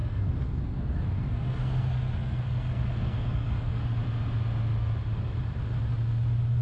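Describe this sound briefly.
Motorcycle engine running steadily while riding downhill, its note dipping and rising a few times, with the rush of wind over the bike.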